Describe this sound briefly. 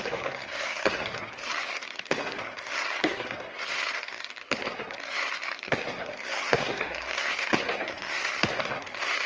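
Fireworks display going off without a break: dense crackling with a steady run of sharp bangs.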